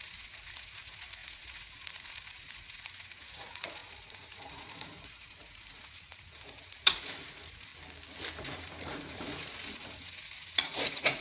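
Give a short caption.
Nasi goreng frying in a wok, with a steady sizzle, while a metal spatula stirs and tosses the rice, scraping and clanking against the pan.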